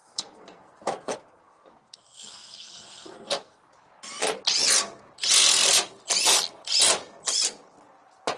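Makita cordless impact driver driving screws into a sheet-metal generator enclosure panel. It gives a short run of the motor about one and a half seconds in, then about six bursts as the screws go in, the longest near the middle. A few knocks come from the panel being handled.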